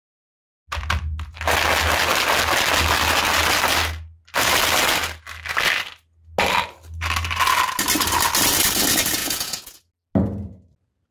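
Mentos candies rattling out of a plastic jar and clattering into a ceramic toilet bowl: a dense, rapid clatter in three long pours with short breaks between them.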